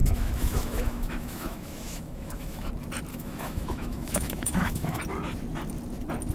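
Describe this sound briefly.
Two dogs playing in snow.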